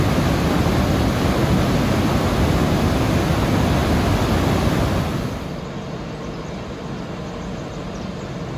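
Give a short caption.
Waterfalls: a loud, steady rush of falling water.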